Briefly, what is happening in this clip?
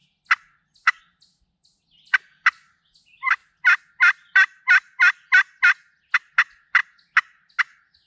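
Hen-turkey yelps from a hunter's hand-held friction call (pot call and striker).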